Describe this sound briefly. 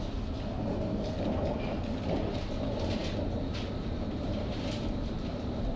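London Underground Hammersmith & City line train running, heard from inside: a steady rumble with scattered clicks from the wheels on the rails.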